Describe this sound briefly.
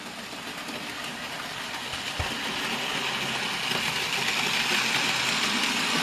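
00 gauge model goods train running on the layout's track, its wheels and motor making a steady rumbling run that grows louder as the train approaches.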